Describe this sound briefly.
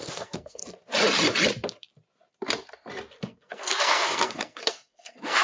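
Unboxing a toy coffee maker: cardboard box flaps and packaging scraped and rustled, and hard plastic toy parts knocked and set down on a table. The sounds come in irregular bursts with short silent gaps.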